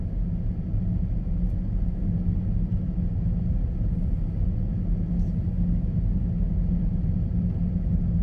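Steady low rumble of a Jeep Patriot's engine and tyres heard from inside the cabin, driving slowly on a snow-covered road. Near the end a windshield wiper sweeps across the glass with a brief swish.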